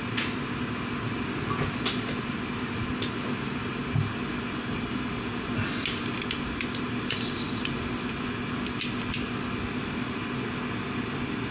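Small clicks and taps of tools and small items being handled on a hobby workbench, scattered and thickest in the middle, with a short hiss about two-thirds of the way in, over a steady faint hum.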